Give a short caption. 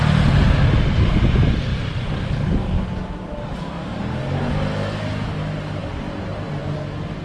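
A vehicle passing close by on a street.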